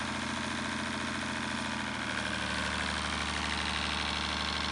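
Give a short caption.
Yanmar 6LY2A-STP six-cylinder turbocharged marine diesel engine running on a test stand.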